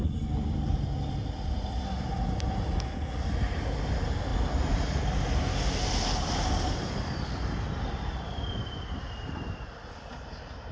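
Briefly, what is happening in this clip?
Diesel engine of a garbage-hauling tractor-trailer running with a deep, steady rumble as the truck comes up and makes a slow, wide turn close by.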